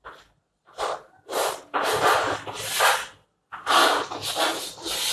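Chalk scratching on a blackboard as lines and letters are drawn: a few short strokes, then two longer stretches of scraping.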